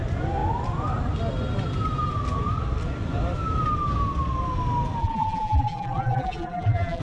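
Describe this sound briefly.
Ambulance siren wailing in a busy street.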